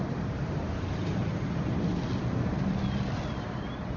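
Steady low rumble of fire apparatus engines running at the fireground, under an even hiss of outdoor noise and the hose stream. A faint warbling tone rises and falls from about three seconds in.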